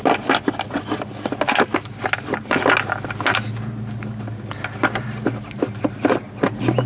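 Irregular clicks, taps and scrapes of hands handling parts while a crankcase ventilation filter is fitted into a truck engine, over a steady low hum.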